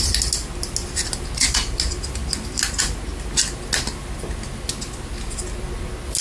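A dozen or so faint, irregular small plastic clicks and scratches: fingers pressing and sliding the plastic tray and the plastic retaining clip that holds an M.2 SSD in its enclosure, working it loose to eject the drive.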